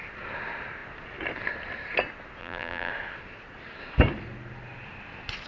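Hand tools and metal parts being handled on a wooden workbench: a few light knocks and clinks, then one heavier thump about four seconds in.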